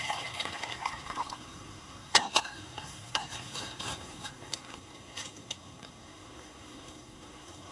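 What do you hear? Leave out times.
A series of sharp knocks from a hatchet chopping sticks.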